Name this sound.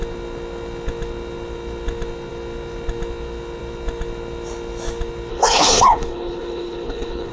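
sneeze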